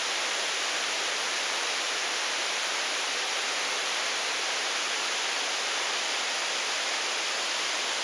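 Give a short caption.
A steady, even hiss with no distinct sounds in it and almost no low rumble.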